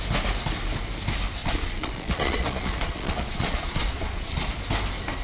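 A long freight train of bogie hopper wagons rolling past: a steady low rumble with the wheels clicking over rail joints.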